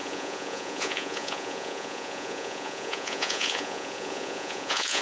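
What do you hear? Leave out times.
Scattered light clicks and taps from pats of butter being cut from a paper-wrapped stick and set onto a cake in a glass baking dish.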